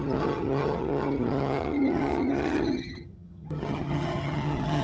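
A car engine held at high revs during a burnout, its pitch wavering up and down over spinning tyres. After a brief dip, the sound changes abruptly to a deeper, rougher engine and tyre noise.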